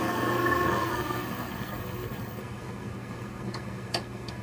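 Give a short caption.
Wood lathe motor running steadily with a hum of several tones.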